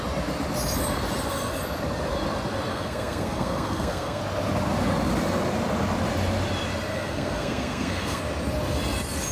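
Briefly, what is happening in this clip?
Freight train of autorack cars passing close by at speed: a continuous loud rush of steel wheels on rail, with a steady ringing tone running through it.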